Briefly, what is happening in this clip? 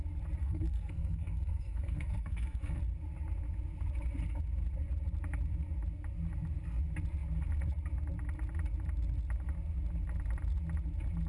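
Suzuki Samurai 4x4 driving slowly along a rough dirt trail: a steady, low engine and drivetrain rumble with scattered knocks and rattles as the vehicle rolls over bumps.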